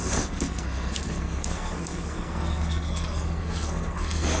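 A few light clicks and clinks of steel plates and bowls as people eat rice by hand, over a steady low hum.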